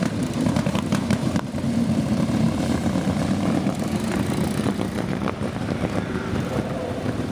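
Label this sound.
motorcycle engine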